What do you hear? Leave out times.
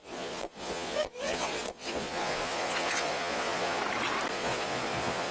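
Knife chopping pork on a wooden block.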